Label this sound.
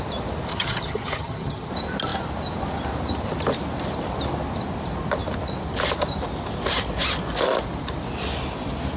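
cordless drill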